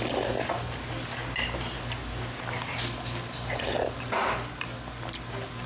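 Eating ramyeon noodles and broth from a bowl: slurping, with a few light clicks of chopsticks on the bowl and one loud slurp about four seconds in, over a steady low hum.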